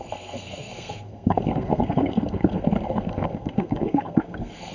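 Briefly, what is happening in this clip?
Scuba diver breathing through a regulator underwater.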